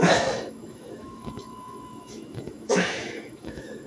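A man breathing hard during push-ups: two forceful exhalations, one just after the start and one about three seconds in, each lasting about half a second.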